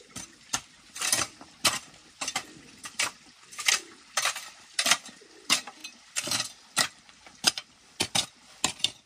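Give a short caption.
Baby chicks peeping in quick chirps, with a hen clucking low.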